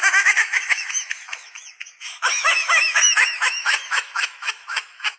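A baby giggling: two long runs of quick, high-pitched laughs, the second starting a little under two and a half seconds in.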